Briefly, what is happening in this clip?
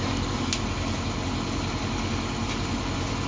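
Homemade pellet boiler running.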